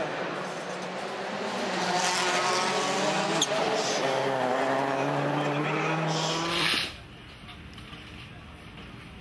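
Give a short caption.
Ford Focus RS WRC rally car's turbocharged four-cylinder engine running hard, its pitch rising and falling as it accelerates and slows.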